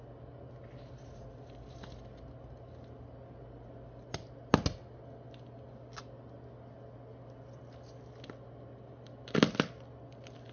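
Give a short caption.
A whole cucumber being slowly crushed under a socked foot, its flesh breaking in sharp snaps and cracks at irregular intervals. Some come singly and some in quick clusters of two or three.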